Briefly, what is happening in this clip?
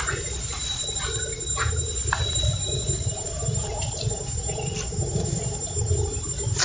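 Outdoor ambience: a steady high-pitched whine over a low rumble, with a few faint clicks and rustles.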